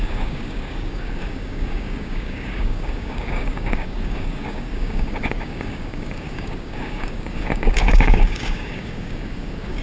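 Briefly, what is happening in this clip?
Water sloshing and splashing as a redfish is handled and lowered back into the water, with wind noise on the microphone.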